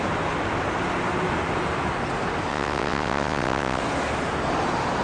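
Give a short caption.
Steady city street ambience: a constant hum of traffic, even throughout with no sudden sounds.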